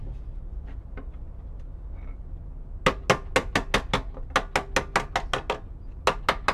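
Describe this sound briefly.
Hammer beating a sheet of tin-can steel flat on a wooden anvil.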